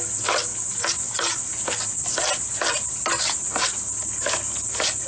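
Steel 4-inch drywall knife clicking and scraping against a metal mud pan as thick quick-setting joint compound is mixed and scraped off the pan's edges, a sharp click about two or three times a second at uneven spacing. A steady high-pitched insect drone runs underneath.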